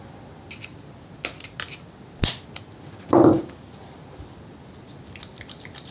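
Handling noise from the parts of a stripped folding knife handle. A few light clicks come first, then one sharp click, the loudest sound. A short scrape follows, and near the end there is a run of quick light ticks.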